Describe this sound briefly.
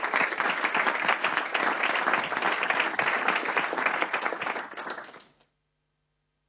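Audience applause.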